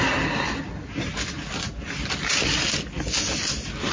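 Paper towel being handled: soft rustling, then a few short sharp crinkles, the loudest about two and a half seconds in.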